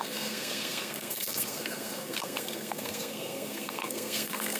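A corgi eating from its bowl, faint crunches of dog food between its teeth coming in scattered ones and twos.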